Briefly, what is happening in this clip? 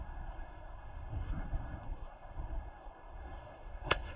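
A golf club striking a ball on a tee shot.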